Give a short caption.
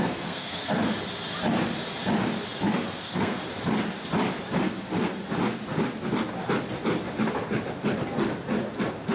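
GWR 2884-class 2-8-0 steam locomotive getting under way: a loud, steady hiss of steam.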